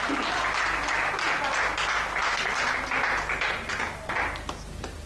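Audience applauding; the clapping thins out and dies away about five seconds in.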